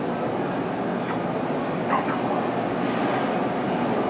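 Steady hum of a hotel hallway's ventilation, with a brief faint squeak about two seconds in.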